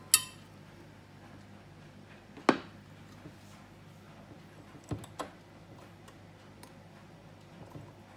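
A few sharp clicks and knocks from handling a Miele induction cooktop: its rotary control knob being turned and a stainless steel saucepan knocking against the glass top. The two loudest knocks come about a second and two and a half seconds in, with softer clicks between them.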